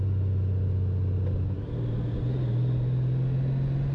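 2018 Honda Gold Wing's flat-six engine running at road speed. Its steady low note steps up in pitch a little under two seconds in and again shortly after.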